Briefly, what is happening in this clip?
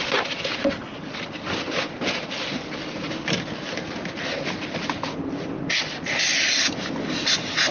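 Aerosol can of silicone spray hissing onto a caravan window's trim channel: one longer spray.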